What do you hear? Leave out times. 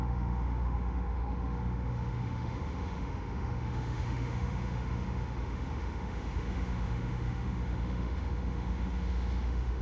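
A boat's engine running steadily, a low drone under a rushing hiss.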